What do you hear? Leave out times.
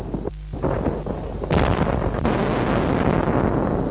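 Dense rumbling booms like artillery fire or explosions.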